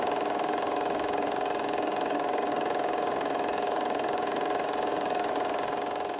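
Film projector running, a steady mechanical whir that fades out near the end.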